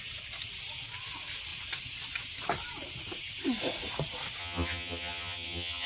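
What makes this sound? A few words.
frog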